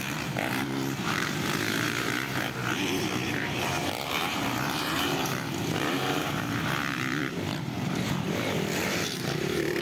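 Several motocross dirt bikes racing, their engines revving up and down and overlapping one another.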